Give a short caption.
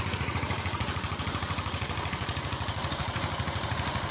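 Boat engine running steadily under way, a loud, rapid, even chugging.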